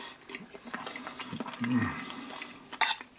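Metal fork clinking against a ceramic plate of pasta, with two sharp clicks near the end. A short low murmur of a voice comes about one and a half seconds in.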